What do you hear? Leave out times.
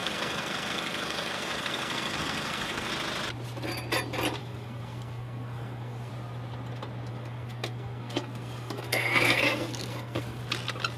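Steady outdoor noise.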